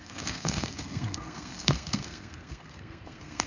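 Hand rustling and scraping through dry conifer needles, twigs and forest soil while uncovering a porcini mushroom, with one sharp crack about one and a half seconds in and a few lighter ticks after.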